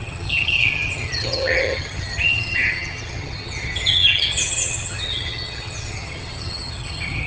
Forêt domaniale du Montcel, vaste espace forestier, fréquenté par les grives et de nombreux oiseaux. La cloche du Montcel.